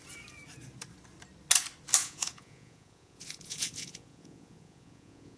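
Air rifle, a Crosman Legacy 1000, being picked up and handled: three sharp clacks about one and a half seconds in, then a quick run of smaller clicks about a second later.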